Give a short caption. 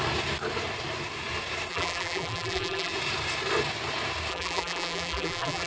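Diced pork sizzling as it is sautéed and stirred with a spatula in a pan, over a steady low hum.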